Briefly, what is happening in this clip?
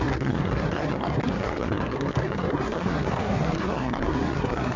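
Steady rush of wind and road noise from a moving vehicle, with wind buffeting the microphone.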